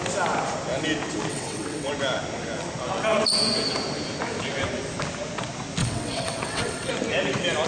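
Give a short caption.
Indistinct talking among a group of people in a gym.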